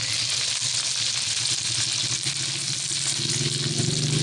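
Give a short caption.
Shrimp frying in butter and garlic in a wok, a steady sizzle, stirred and scraped with a silicone spatula that gives scattered clicks and knocks against the pan.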